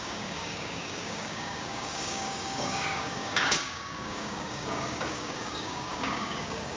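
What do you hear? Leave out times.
Plate-loaded hack squat machine's sled sliding on its rails.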